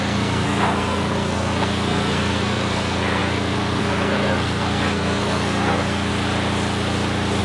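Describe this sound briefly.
A stiff brush scrubbing a foam-covered rubber floor mat, an uneven scratchy sound.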